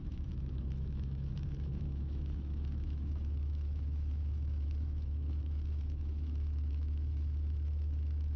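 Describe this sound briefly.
Car driving in heavy rain, heard from inside the cabin: a steady low drone of engine and road noise under the rain.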